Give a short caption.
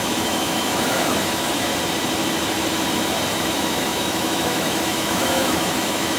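Colex Sharpcut flatbed cutting table running as it cuts coroplast sign board: a steady hum with a high whine from the machine and its vacuum hold-down bed.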